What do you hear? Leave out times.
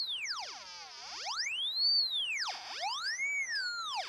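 VK3YNG fox-hunting sniffer's audio tone sweeping up and down in pitch as the tape measure yagi is swung around, its pitch following the strength of the received 2 m beacon signal. The tone rises and falls in several long arcs.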